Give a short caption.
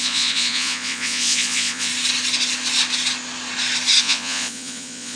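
Canned compressed-air duster fired in several short, loud blasts.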